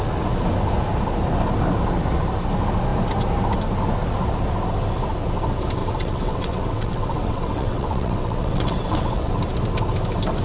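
Steady low rumbling noise, with a few faint clicks scattered through it.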